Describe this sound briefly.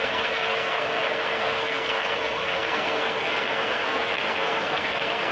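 A small stream's water running steadily, an even rushing sound without breaks.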